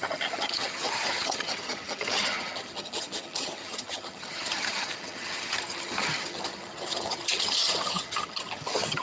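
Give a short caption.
Dogs panting close up at a gate.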